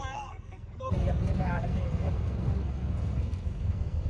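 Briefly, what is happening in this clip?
Auto-rickshaw engine and road noise heard from inside the open cab while riding.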